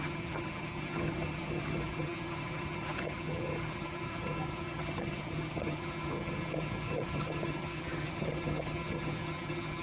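Steady electrical hum on an old camcorder recording, with an insect, likely a cricket, chirping rhythmically at about four chirps a second, high-pitched and faint. A few soft handling clicks.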